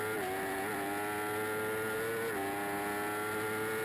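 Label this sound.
motorcycle engine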